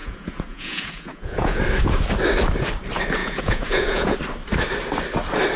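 Footsteps and rustling on dry ground and brush, with scattered clicks, quiet at first and louder from about a second in.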